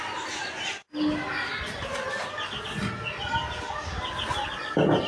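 Chickens clucking and small birds chirping over and over, with two loud, dull knocks near the end as fired clay bricks are set down on a dirt floor.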